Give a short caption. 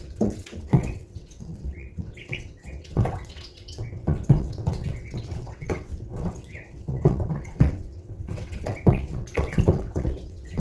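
Week-old ducklings drinking and dabbling at a waterer and feed bowl: wet splashing and quick taps of bills in the water and feed, with runs of short high peeps now and then.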